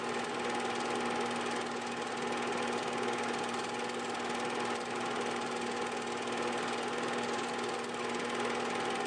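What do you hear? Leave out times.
8mm film projector running: a steady motor hum with the whirring clatter of the film mechanism, unchanging throughout.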